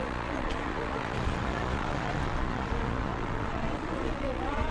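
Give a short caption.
Busy outdoor street ambience: a steady rumble of traffic-like noise, with passers-by talking indistinctly.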